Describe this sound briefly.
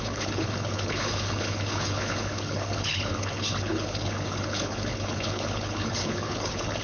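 A pot of coconut curry bubbling on the stove: steady bubbling with scattered small pops over a low steady hum.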